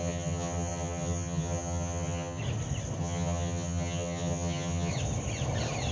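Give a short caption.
Steady high-pitched drone of insects, with a low rumble beneath and scattered short bird calls over it.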